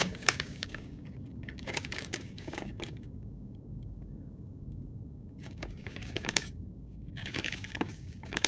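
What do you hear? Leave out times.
Clothes being rummaged out of a wooden chest of drawers and packed: fabric rustling and scraping, broken by thunks and knocks of the drawers.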